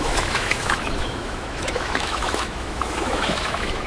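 Creek water sloshing and splashing around the legs of someone wading, with a couple of louder splashes about half a second and a second in.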